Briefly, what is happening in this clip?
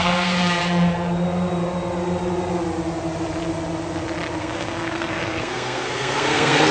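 Propellers of a Freefly Alta heavy-lift multirotor drone humming steadily in flight.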